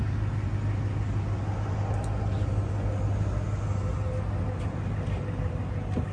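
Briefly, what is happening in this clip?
A vehicle engine idling with a steady low hum, with a few faint clicks on top.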